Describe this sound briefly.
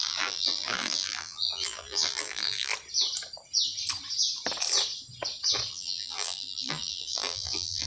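Close-up wet chewing and lip-smacking clicks from a person eating with their hands, over birds chirping busily.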